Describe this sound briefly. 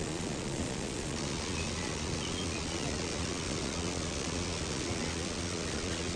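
Steady rushing of a large waterfall, Devi's Fall (Patale Chhango), its water pouring into the gorge.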